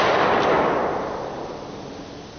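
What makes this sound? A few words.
revolver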